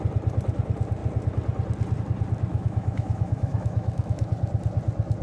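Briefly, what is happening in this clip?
Single-cylinder two-stroke hot-bulb engine of a 1954 Lanz Bulldog 3606 tractor running with its steady, evenly spaced beat while it drives a cable winch.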